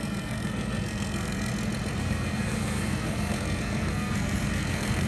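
Rice combine harvester's diesel engine running steadily, a constant low drone with an even hum.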